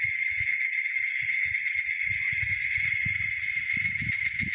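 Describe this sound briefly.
A chorus of insects buzzing in one steady, unbroken high-pitched drone.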